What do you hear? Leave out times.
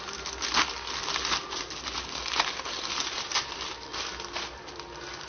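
Plastic instant-noodle packet crinkling and crackling as hands handle it and tear it open, in irregular sharp crackles.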